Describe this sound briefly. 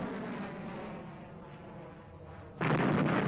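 Soviet-made surface-to-air missile launching.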